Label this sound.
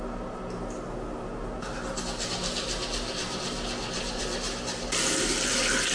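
water tap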